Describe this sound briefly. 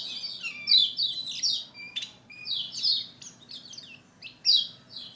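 Pleci Lombok white-eye singing in short, rapid chirping phrases.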